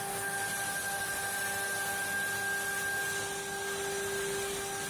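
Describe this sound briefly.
NikMann KZM6-RTF-CNC heavy-duty automatic edgebander running: a steady high whine of its motors over an even hiss of air.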